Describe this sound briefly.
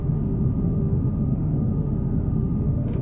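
Steady cabin noise inside an airliner in flight: an even, deep rumble of engines and rushing air, with a thin steady whine above it.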